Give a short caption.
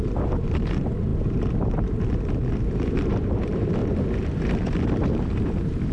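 Wind buffeting the microphone of a rider on a moving bicycle: a steady low rumble, with a few faint clicks and rattles over it.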